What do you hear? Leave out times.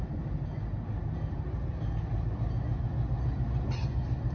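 Diesel locomotive approaching, its low engine drone growing steadily louder.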